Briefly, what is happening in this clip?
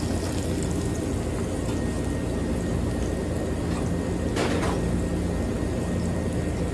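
Octopus and chickpeas in a hot clay pan sizzling steadily.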